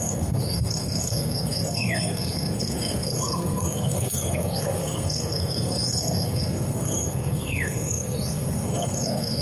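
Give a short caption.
Insect chorus.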